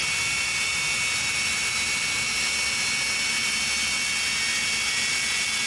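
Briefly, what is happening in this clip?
Jet engine of the AfterShock jet-powered fire truck running loud and steady with a high whine.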